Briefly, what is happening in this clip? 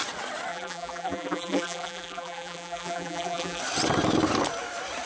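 Electric motors and gears of radio-controlled scale 4x4 trucks whining and changing pitch as they crawl through mud and shallow water.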